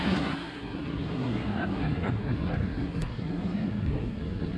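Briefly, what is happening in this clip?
Heavy ocean surf breaking and washing up a sandy beach, with strong wind rumble on the microphone.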